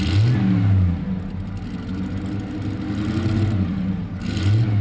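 Bugatti Type 57's straight-eight engine running and being revved: a rise and fall in revs near the start, steady running, then a second quick blip near the end.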